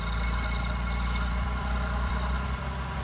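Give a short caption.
Massey Ferguson tractor's diesel engine running steadily under load while pulling a mounted plough, growing louder as the tractor comes closer.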